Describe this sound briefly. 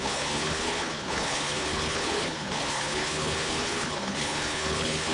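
Ducati Multistrada 950's L-twin engine running hard on a dyno through a Delkevic tri-oval stainless steel silencer with de-cat pipes and the noise-suppressing baffle removed.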